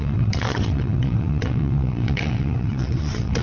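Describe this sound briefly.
Small irregular clicks and scrapes of multimeter probe tips being placed against the pins of a stepper motor's connector, over a low steady hum.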